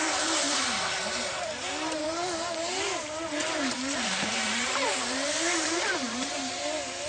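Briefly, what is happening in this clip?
Brushless electric motors of two radio-controlled NQD jet-ski boats whining, their pitch rising and falling constantly as they are throttled and turned, over a steady hiss.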